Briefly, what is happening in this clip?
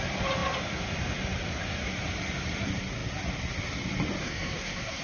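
Heritage railway passenger coaches rolling slowly past, a steady low rumble from the wheels with a hiss over it.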